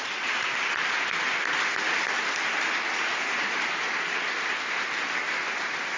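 Audience applauding steadily, with five louder, sharper claps close by, about three a second, starting about half a second in.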